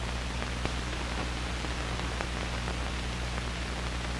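Steady hiss and low hum with scattered faint clicks and pops, one a little louder about half a second in: the surface noise of a 16mm film's optical soundtrack in a silent passage.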